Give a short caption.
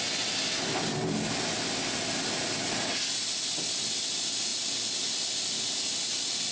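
Kitamura Mycenter 2 vertical machining center's umbrella-type automatic tool changer going through a tool change.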